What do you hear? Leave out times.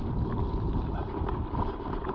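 A mountain bike ridden over a rough trail: wind buffeting the microphone over a steady rumble of tyres on the ground, with many small rattles and clicks from the bike.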